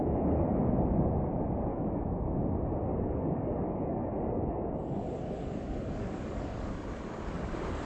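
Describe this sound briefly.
Shallow surf washing around the wader's legs, with wind buffeting the microphone.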